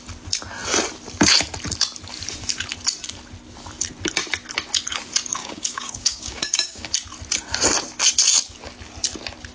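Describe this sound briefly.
Chewing and mouth sounds of someone eating spicy, broth-soaked sea-snail meat: many sharp crunchy clicks and wet smacks, with a few short lulls.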